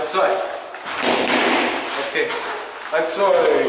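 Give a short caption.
Boxing gloves striking hand-held training pads: an irregular series of sharp slaps and thuds, with voices talking between the strikes.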